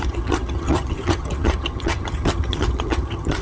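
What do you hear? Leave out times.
Close-miked eating sounds: chewing shrimp in a chili sauce, and utensils scraping the sauce across a ceramic plate, with a dense run of small clicks and smacks over a steady low hum.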